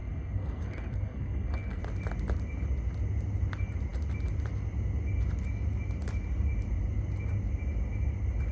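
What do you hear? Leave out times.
A shikra's beak tearing and plucking at a pigeon carcass: scattered sharp clicks and snips at irregular intervals.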